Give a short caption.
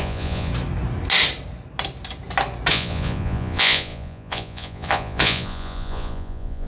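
Metal hand tools clicking, tapping and scraping against the aluminium transmission gear case of a Daelim Forte 125 scooter as a screwdriver and a long bar are worked at it. The sounds are scattered sharp clicks, with a dense burst of rattling and scraping just past the two-thirds mark, the loudest part.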